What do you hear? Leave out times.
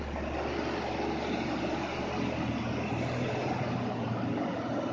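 Heavy diesel box trucks pulling round a tight bend and passing close by, their engines running loud.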